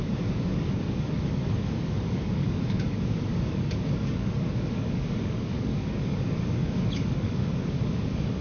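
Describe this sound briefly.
Steady cabin noise of a Boeing 777-300ER in flight, heard from inside the cabin: an even, deep rumble of its GE90 engines and the airflow over the fuselage.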